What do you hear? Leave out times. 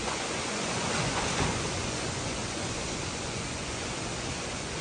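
Steady rushing noise of a severe thunderstorm: heavy rain with strong wind, with no breaks or sudden events.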